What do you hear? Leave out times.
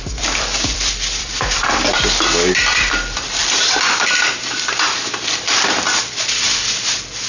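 Plastic bubble wrap rustling and crinkling as bubble-wrapped metal parts are pulled out of a cardboard box, in repeated handling bursts.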